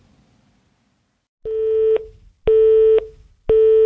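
Telephone busy tone: a steady single-pitch beep repeating about once a second, half a second on and half a second off, starting about one and a half seconds in after near silence. It signals that the call is not getting through.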